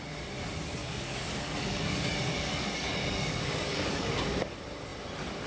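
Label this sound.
production machinery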